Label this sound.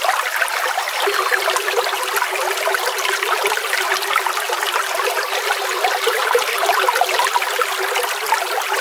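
water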